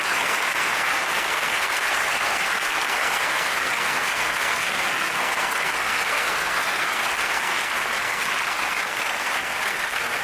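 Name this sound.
applause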